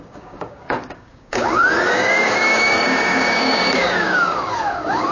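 A few clicks as the bowl is fitted to an electric stand mixer, then the mixer's motor starts suddenly and whines up to speed, whisking egg whites to stiff peaks. About three and a half seconds in its pitch sinks as it slows, then climbs again near the end.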